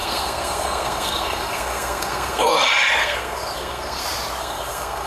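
One short cry that falls in pitch, a little under halfway through, over a steady low hum and faint outdoor background.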